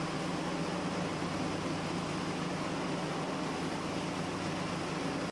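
MFS-500 high-speed pulverizer (plastic powder mill) running: a loud, steady rushing machine noise over a low hum. It cuts off suddenly near the end.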